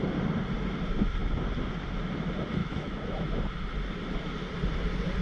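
Inflatable river raft being paddled forward, with paddle strokes and river water splashing against the raft, and wind buffeting the microphone. There is one sharp knock near the end.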